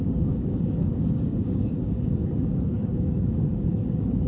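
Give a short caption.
Steady low rumble of an Airbus A321 airliner's engines and rushing air, heard inside the passenger cabin during the climb after takeoff.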